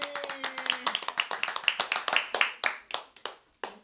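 A small group clapping by hand, fast and uneven at first, then thinning out and stopping just before the end, with one last clap. A single voice holds a drawn-out note over the first second.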